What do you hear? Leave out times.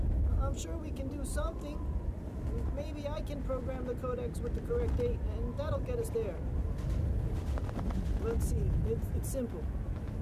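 Film soundtrack.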